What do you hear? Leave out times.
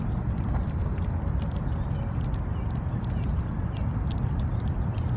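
Several cats eating wet pâté cat food from a plastic platter: wet chewing, lapping and lip-smacking with many quick clicks, over a steady low hum.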